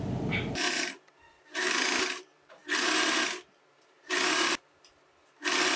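Electric domestic sewing machine stitching a curved neckline facing in short runs: about five brief bursts of running, each under a second, with pauses between them as the fabric is turned around the curve.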